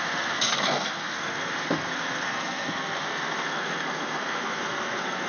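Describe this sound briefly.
Tow truck engine running steadily while its winch hauls an overturned car upright by a cable.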